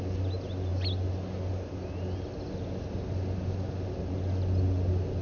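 A steady low hum that swells and fades slightly, with a few faint bird chirps about half a second in.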